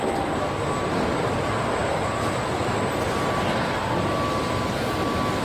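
Car assembly plant floor ambience: a steady wash of machinery noise with a faint tone coming and going.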